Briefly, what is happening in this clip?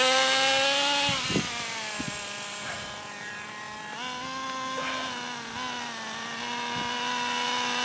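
Small nitro engine of a radio-controlled car running at a steady high pitch, sagging briefly a couple of times.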